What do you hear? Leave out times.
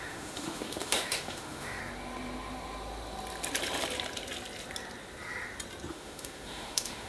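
Soaked basmati rice being tipped from an aluminium bowl into a large pot of boiling water. A metal slotted ladle scrapes and clinks against the bowl as the rice slides and splashes in, over the pot's bubbling.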